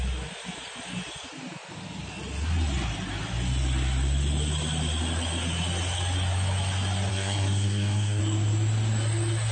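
Hino 500 truck's diesel engine pulling up a steep grade as the truck passes close by. The engine note dips at first, then rises about two and a half seconds in and holds steady and loud.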